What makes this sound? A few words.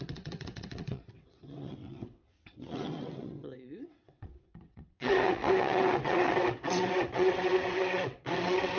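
stick blender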